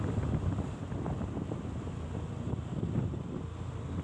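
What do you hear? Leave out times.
Wind buffeting the microphone of a moving motorcycle, a steady low rushing with the bike's engine running underneath.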